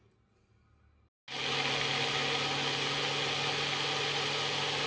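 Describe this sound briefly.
Bullet-style personal blender motor running steadily at full speed, blending chopped papaya with milk into a smooth milkshake.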